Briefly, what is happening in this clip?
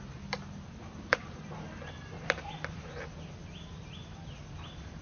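Metal spoon knocking against a metal pan while stirring roasting red ants.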